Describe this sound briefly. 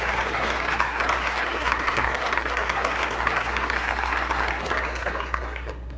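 Large audience applauding steadily.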